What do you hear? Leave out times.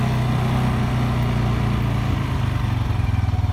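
CFMOTO CFORCE 600 ATV's single-cylinder, liquid-cooled engine running steadily under way.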